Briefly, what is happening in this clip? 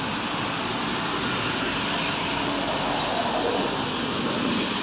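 Steady high-pitched chirring of insects.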